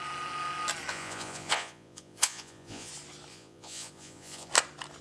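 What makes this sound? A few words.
cassette player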